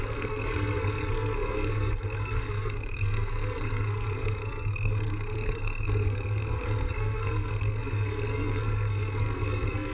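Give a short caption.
Steady rumbling drone of a mountain bike rolling along a dirt trail, as picked up by a camera mounted on the bike: tyre noise on dirt and rattle through the mount, unbroken throughout.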